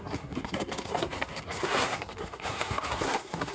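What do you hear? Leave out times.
Packaging being handled close to the microphone: a cardboard sleeve slid off and a clear plastic macaron tray and lid crackling and clicking as they are taken apart, in uneven bursts.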